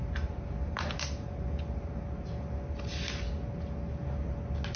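Makruk (Thai chess) pieces being moved by hand on the board: a pair of light clicks about a second in, a short soft rustle around three seconds in, and a sharp click near the end as a piece is set down.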